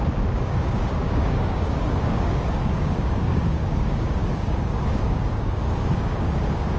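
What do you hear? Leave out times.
Car driving along a mountain road at steady speed: constant tyre rumble and wind noise with no distinct engine note.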